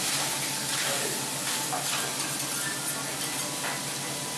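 Food sizzling steadily on a teppanyaki iron griddle, with a few short scrapes and taps of a metal spatula.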